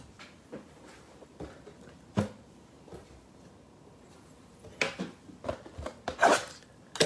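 Light handling sounds of trading cards and a cardboard card box on a tabletop: scattered soft clicks and taps, one sharper knock about two seconds in, and a cluster of clicks and rustles near the end as the plastic-wrapped mega box is picked up.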